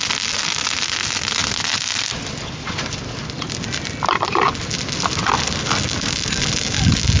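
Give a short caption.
Open wood fire of dry twigs, straw and leafy branches crackling and popping.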